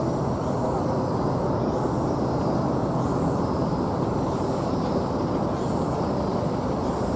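Distant jet engines of a Boeing 737-800F (CFM56-7B turbofans) running at taxi idle as the freighter taxis and turns, heard as a steady rumble and hiss.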